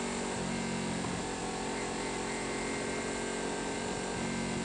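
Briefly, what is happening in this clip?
Kawasaki Ninja 300's parallel-twin engine running under way at a fairly steady speed, its note drifting slowly up and down, over a steady rush of road and wind noise.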